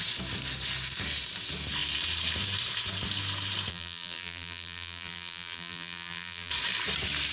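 Chunks of pork Boston butt sizzling loudly as they brown in hot oil in an Instant Pot's stainless inner pot on sauté. The sizzle grows stronger in steps about two and four and a half seconds in, as more pieces go into the pot.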